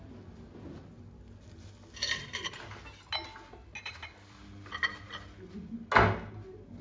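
Dishes and cutlery clinking as they are handled, in short separate clinks, with one louder clatter about five and a half seconds in.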